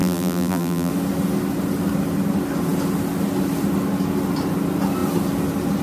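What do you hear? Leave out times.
Commercial gas wok burners running with a steady low hum, food sizzling in the wok, and a metal ladle knocking against the wok now and then.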